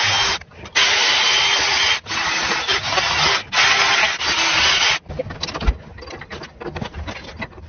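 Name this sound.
power tool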